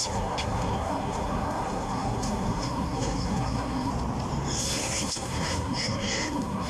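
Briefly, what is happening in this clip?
A man breathing hard while doing burpees with push-ups, with scuffs and scrapes of gloved hands and trainers on grass.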